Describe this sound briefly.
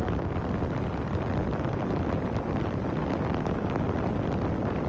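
Motorcycle moving at speed.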